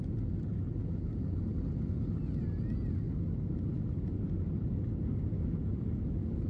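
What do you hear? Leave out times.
Jet airliner cabin noise while taxiing: a steady low rumble of the engines and the rolling aircraft.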